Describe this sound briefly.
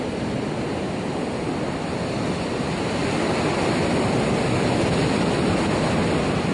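Ocean surf breaking on a sandy beach.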